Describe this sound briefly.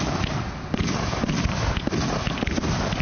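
Aerial fireworks shells bursting in quick succession.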